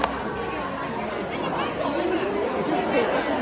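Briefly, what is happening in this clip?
Several people talking over one another, with one sharp click a moment in as a wooden Chinese chess piece is set down on the board.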